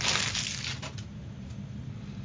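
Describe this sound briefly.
Crinkling of a trading-card pack's foil wrapper as it is handled and torn open, in two spells.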